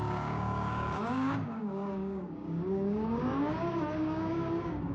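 Lamborghini Huracán V10 engine revving loudly and accelerating away. The revs hold high at first, then climb and drop several times as it pulls through the gears.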